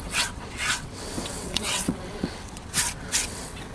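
A hand rubbing and brushing across the dusty inner face of an alloy wheel, a string of short scraping strokes.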